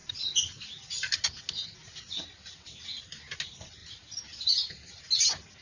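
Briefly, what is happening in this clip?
Momo aftermarket steering wheel being fitted to its hub by hand: scattered small, sharp clicks and squeaks of parts being handled and pressed into place.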